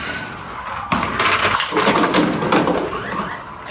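A mini bowling ball rolling down the lane, then crashing into the pins about a second in: a clatter of hard impacts lasting about two seconds before dying away.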